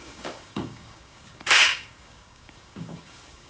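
A single sharp clap about one and a half seconds in, with a short ring of the room after it: a sync mark for a recording that has just started rolling.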